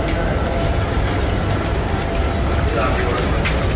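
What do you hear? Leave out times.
Busy street ambience: a steady low rumble of city background with indistinct voices of passers-by and occasional short clicks.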